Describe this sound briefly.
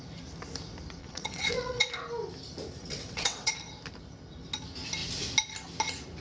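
A plastic zip-top bag crinkling and rustling as it is handled and held open, with many small crackles.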